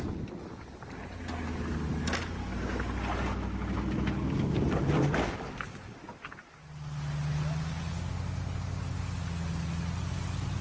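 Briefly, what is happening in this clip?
Off-road truck engine running at low crawling speed over boulders, its note stepping up and down as the throttle is worked. Rocks knock and scrape under the tyres throughout.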